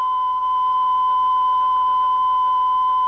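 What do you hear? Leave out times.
A single steady 1 kHz reference tone, the kind of line-up tone recorded at the head of a broadcast tape, starting abruptly a moment in and holding one pitch at a loud, even level.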